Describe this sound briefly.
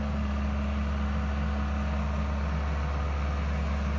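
Hitachi EX120-3 excavator's diesel engine running steadily at a constant speed.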